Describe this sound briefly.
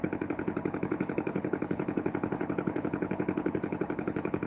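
A river boat's engine running steadily with a fast, even pulse.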